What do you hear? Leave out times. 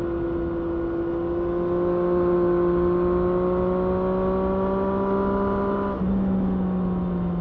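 Triumph Street Triple S three-cylinder engine through an SC-Project SC1-R slip-on exhaust with its dB-killer fitted, under way and pulling through the gears.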